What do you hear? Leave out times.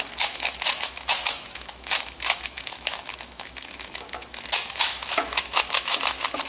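A plastic 3x3 Rubik's cube being scrambled by hand: its layers are turned quickly, giving a rapid, irregular clicking and clacking.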